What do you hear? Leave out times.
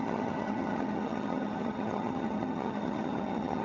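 F-16 fighter jet's engine and rushing air heard inside the cockpit: a steady loud rumble with whining tones that slide slowly up and down in pitch.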